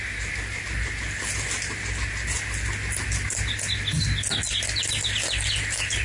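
Guinea pigs eating pellets and vegetables and shifting in wood-shaving bedding: quick faint crackles and crunches, busiest in the second half, with one soft thump about three and a half seconds in as a guinea pig steps onto the food bowl.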